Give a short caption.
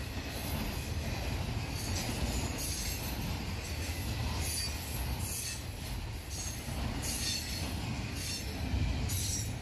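Double-stack intermodal freight train's container well cars rolling past: a steady low rumble of steel wheels on rail, with frequent short high-pitched wheel squeals and clanks.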